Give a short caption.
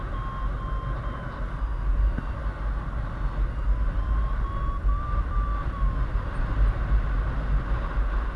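Paragliding variometer beeping in a fast stream, its pitch slowly rising and falling with the climb rate as the glider circles in a thermal, over wind rushing on the microphone.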